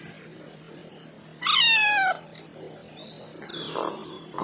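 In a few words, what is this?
cat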